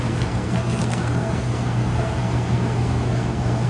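Dishwasher running with a steady low hum, and a few faint clicks of a knife and tongs against a cutting board.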